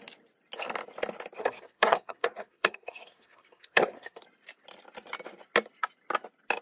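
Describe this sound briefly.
Glass pint mason jars and their metal lids clinking and knocking as the lids are put on and the filled jars are set down on a countertop: a string of irregular sharp clinks and taps.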